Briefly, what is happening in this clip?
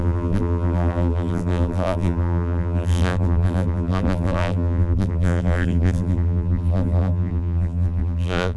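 Steady low road and engine rumble inside a moving car's cabin, with voices talking over it on and off.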